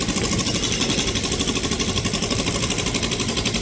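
KRL Commuter Line electric train running slowly over the points, a steady rumble of the train and its wheels on the track.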